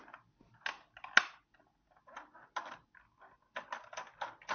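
Hard plastic clicks and knocks from handling a Bruder Land Rover toy: its bonnet is pushed shut and the toy is lifted and turned over. One sharper knock comes about one and a half seconds in.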